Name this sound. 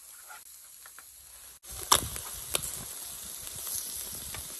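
grilling meat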